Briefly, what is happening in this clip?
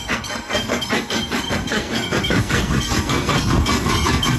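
Steam train running.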